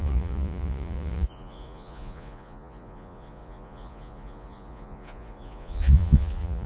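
Insects chirring steadily, high-pitched, in a quiet spell after a low rumble of wind noise cuts off abruptly about one and a half seconds in. Near the end a brief loud gust of wind buffets the microphone.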